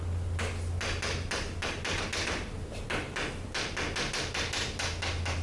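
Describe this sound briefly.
Chalk writing on a chalkboard.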